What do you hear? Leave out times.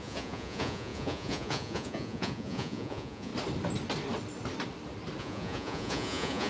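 Two passenger trains passing each other on adjacent tracks, heard from the open doorway of one coach. The wheels clatter rapidly over the rail joints above a steady rushing rumble.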